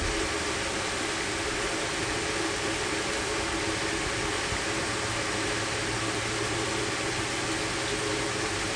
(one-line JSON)
{"title": "Byker Bridge, Newcastle upon Tyne, UK - Ouseburn River through a tube", "date": "2019-10-13 15:12:00", "description": "Walking Festival of Sound\n13 October 2019\nOuseburn River through a tube", "latitude": "54.98", "longitude": "-1.59", "altitude": "14", "timezone": "Europe/London"}